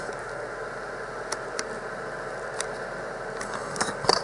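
Light clicks and taps of plastic LEGO pieces being handled over a steady faint room hum, with a sharper knock near the end.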